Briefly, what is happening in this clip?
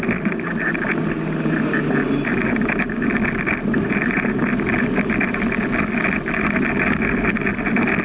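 Steady, unbroken rushing noise of riding a bicycle along a path, without pauses or distinct events.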